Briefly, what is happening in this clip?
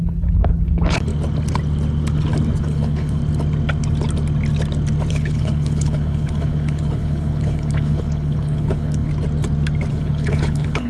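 A tiger lapping and splashing water from a metal tub, with small wet clicks of its tongue in the water. A steady low motor hum runs underneath.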